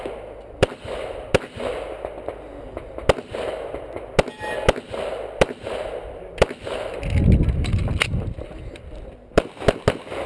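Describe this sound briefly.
A handgun fired close to the microphone, more than twenty sharp shots, mostly in quick pairs with short gaps between strings, during a rapid-fire practical shooting stage.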